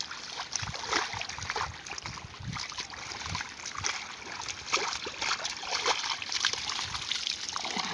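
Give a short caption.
Hands and feet splashing and squelching in shallow muddy pond water as people grope in the mud for fish, with many short, irregular splashes and sloshes.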